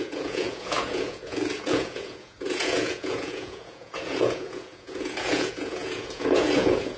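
Hand-cranked food mill (passaverdure) grinding and scraping in uneven strokes, about one a second, as cooked chard or spinach is forced through the disc. The greens keep jamming it and will not pass easily.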